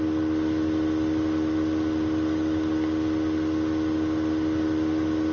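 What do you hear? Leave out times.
Steady electrical hum made of a few fixed tones, unchanging throughout, with nothing else standing out.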